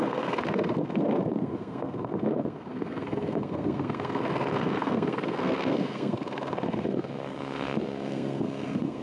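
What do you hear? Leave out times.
Airbus AS350 Squirrel single-turbine helicopter hovering close by: its main rotor beats steadily over the engine's running noise.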